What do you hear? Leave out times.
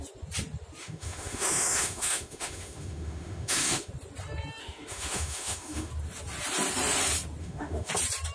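Styrofoam sheets being scored with a utility knife and scraped against each other and the wooden frame.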